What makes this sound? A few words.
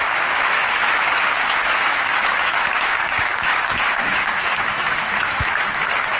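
applause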